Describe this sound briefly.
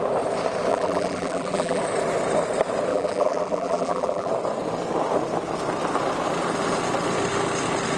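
Skateboard wheels rolling steadily over asphalt, a continuous loud rumble.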